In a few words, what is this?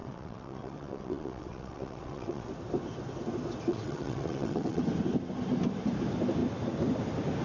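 train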